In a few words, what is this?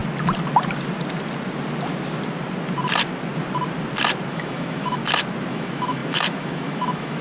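camera shutter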